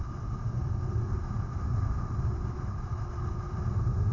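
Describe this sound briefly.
Motorcycle being ridden, heard from the bike itself: a steady low rumble of engine and wind, with the engine pitch rising slowly a couple of times.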